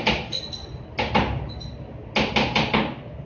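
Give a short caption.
Glass culture jars knocking and clinking against each other while they are washed by hand in a plastic basin of water: about ten sharp, irregular knocks, a few ringing briefly.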